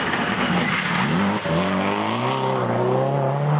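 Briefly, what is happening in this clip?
Subaru rally car's turbocharged flat-four engine under hard acceleration as it passes.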